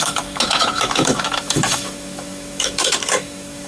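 Guitar pedalboard footswitches being pressed by hand: a quick run of sharp clicks at the start, another cluster about three seconds in and one more at the end, over a faint steady tone.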